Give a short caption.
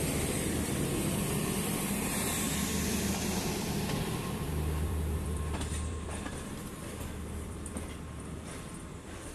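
Passenger train coaches running past, their wheels clicking over rail joints in a fast, irregular rattle over a steady low hum.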